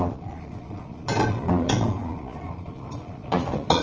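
Steel cutlery and kitchen vessels clinking and scraping as cooked Maggi noodles are dished out of a steel pot into a lunch box: several separate sharp clinks.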